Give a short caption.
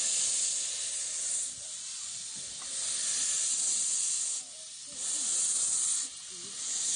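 12¼-inch gauge miniature steam locomotive starting away with its train: steam hissing steadily from the open cylinder drain cocks.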